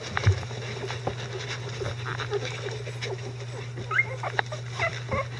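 Newborn Icelandic Sheepdog puppies giving short high squeaks and whimpers, several in the later part. An adult dog licks and noses them clean, with wet licking clicks and rustling on the bedding, over a steady low hum.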